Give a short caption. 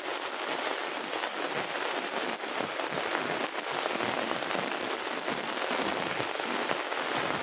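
Heavy rain falling steadily: a dense, even hiss of countless drops hitting the ground and surfaces.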